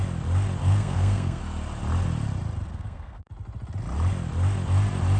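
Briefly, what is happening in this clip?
A recorded engine revving sound, looped.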